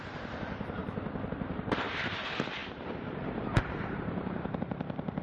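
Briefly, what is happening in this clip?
Automatic cannon fire from an AH-1Z Viper attack helicopter's 20 mm three-barrel gun.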